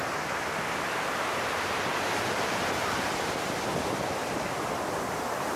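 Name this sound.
ocean waves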